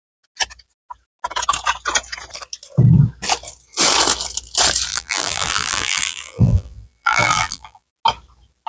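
Plastic MRE creamer packet crinkling and rustling as it is handled, in irregular bursts, with a couple of dull knocks.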